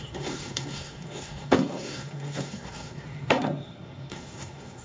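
Plastic spatula stirring whole coriander, cumin and fennel seeds as they dry-roast in a hot pan: irregular scrapes against the pan and rattling seeds, two of them louder, the stirring stopping about four seconds in.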